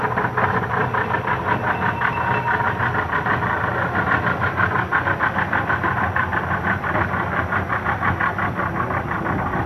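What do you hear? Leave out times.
Outboard motor of a small fibreglass boat running steadily under way, a fast even drone with no change in speed.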